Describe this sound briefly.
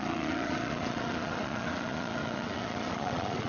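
A motor vehicle passing.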